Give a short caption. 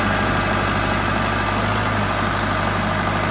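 Ford 2120 compact tractor's three-cylinder diesel engine running steadily.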